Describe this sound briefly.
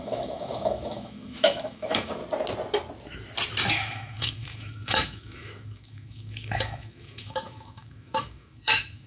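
A metal serving spoon scrapes and clinks against a metal pot and plates as rice is dished out.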